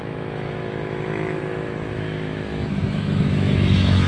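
A road vehicle's engine running with a steady hum, growing louder near the end as it comes closer.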